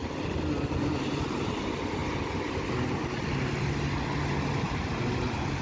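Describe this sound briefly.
Road traffic going by: a steady hum of vehicle engines.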